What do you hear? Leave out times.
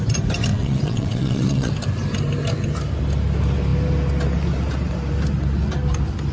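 Light, irregular clicks and taps of hands handling carburetor fittings, hoses and wiring in a car's engine bay, over a low steady hum.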